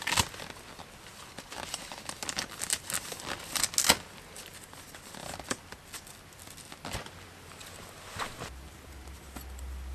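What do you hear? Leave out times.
Rustling and crinkling of nylon tent fabric and cord being handled as an MSR Hubba Hubba NX 2 tent's fly and guy lines are pitched, with scattered sharp clicks and scrapes.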